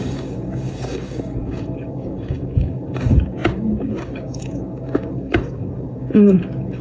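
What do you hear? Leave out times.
A person eating egg and tortilla.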